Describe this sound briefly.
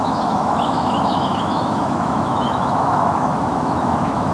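Shallow stream running steadily over weeds and stones, with small birds chirping briefly now and then.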